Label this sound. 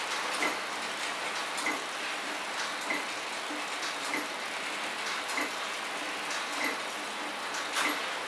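packing machine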